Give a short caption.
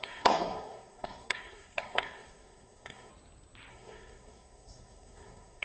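Snooker balls clicking.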